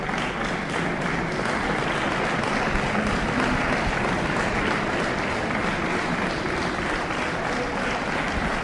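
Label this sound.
applause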